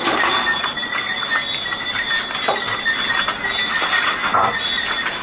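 Steady high-pitched chorus of night insects, with scattered small clicks and one sharper knock about four and a half seconds in.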